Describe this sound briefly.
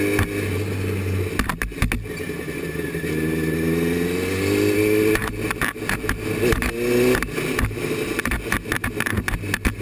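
Engine of a small caged single-seat buggy racer running under load, heard from the cockpit, its revs climbing several times as it accelerates. Frequent sharp rattles and knocks run over it.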